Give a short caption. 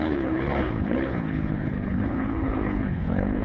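Honda CRF250 motocross bike's single-cylinder four-stroke engine at full race pace, revving up hard and dropping off again and again as the rider accelerates, shifts and backs off through the turns.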